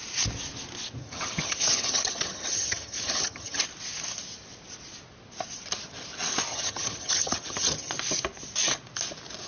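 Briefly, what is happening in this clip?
A sheet of origami paper being handled and folded by hand: irregular rustling and crinkling with crisp creasing clicks, in bursts with short pauses.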